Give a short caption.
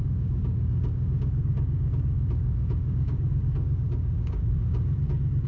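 Drag race car engine idling, heard loud from inside the cockpit.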